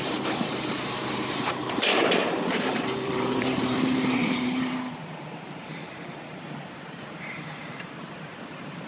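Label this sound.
paint sprayer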